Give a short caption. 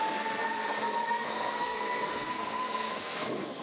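Renfe Series 121 electric multiple unit pulling out.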